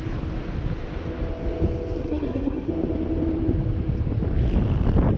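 Steady machinery hum with a few held tones, from the chairlift drive at the top station, fading about three seconds in. Under it, wind buffets the helmet-mounted microphone and a snowboard slides and scrapes over the snow.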